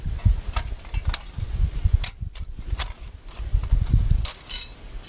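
Sheet-metal panels of an Emberlit folding wood stove being slotted together by hand: scattered light metal clicks and clinks, with a brief metallic ring about four seconds in, over a low rumble.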